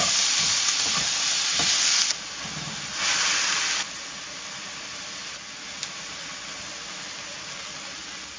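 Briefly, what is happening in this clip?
Chopped napa cabbage, mushrooms and shrimp sizzling as they are stir-fried in a stainless steel frying pan, with a utensil clicking and scraping against the pan.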